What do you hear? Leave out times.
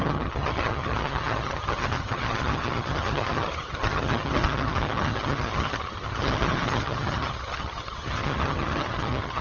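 Passenger train running, heard from on board a coach: a steady, dense rumble of wheels on the rails with irregular clanks and rattles.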